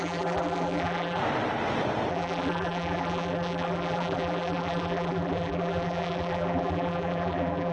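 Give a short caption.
The four CFM56 turbofans of an Airbus A340-300 running steadily at taxi power.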